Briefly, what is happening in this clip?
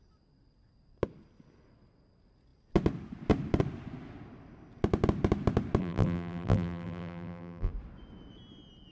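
Extra-large star mine fireworks barrage by Katakai Fireworks.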